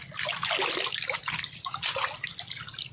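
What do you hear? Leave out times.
A few light clicks.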